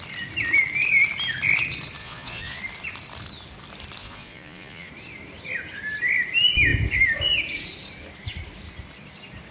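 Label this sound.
blackbird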